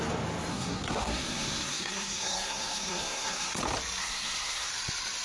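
Old wooden porch boards clattering as they are tossed down, two sharp knocks about a second in and again near four seconds, over a steady hiss.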